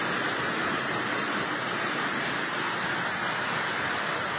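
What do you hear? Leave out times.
Heavy hailstorm: hail and rain pelting down in a steady, unbroken rushing noise.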